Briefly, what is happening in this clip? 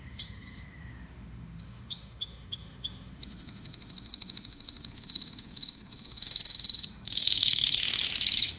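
Domestic canary singing.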